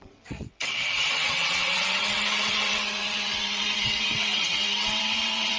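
Electric mixer grinder motor switched on about half a second in, grinding rice in its steel jar; its hum climbs in pitch for about a second as it spins up, then runs steady and loud.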